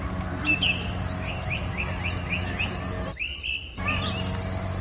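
Short, high bird chirps, with a quick run of about seven chirps in the middle, over a steady low hum.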